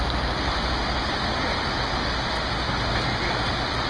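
Shallow river rapids rushing over rocks: a steady, even hiss of moving water. Near the end comes a brief rising squeak.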